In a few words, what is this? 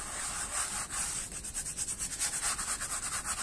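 rubbing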